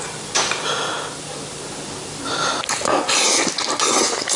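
A person eating a mouthful of saucy braised beef and rice off chopsticks. It is quiet at first, then loud, wet biting and chewing sounds start about two and a half seconds in.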